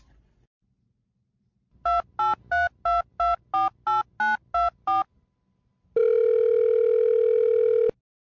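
Telephone keypad tones: ten short two-tone beeps at about three a second, a number being dialled. They are followed by one long, steady telephone tone of about two seconds that cuts off abruptly.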